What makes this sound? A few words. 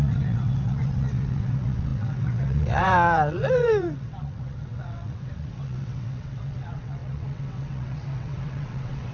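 car engine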